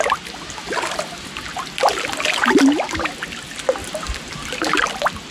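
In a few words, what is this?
mud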